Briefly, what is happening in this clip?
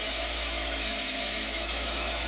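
Bench grinder running steadily with a brass wire brush wheel. A worn needle-bearing part from an ATV's rear wheel carrier is held against the wheel to scrub its plated surface clean.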